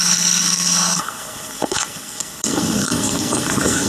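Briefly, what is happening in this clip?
Snoring.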